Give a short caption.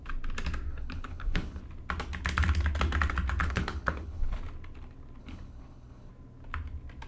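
Typing on a computer keyboard.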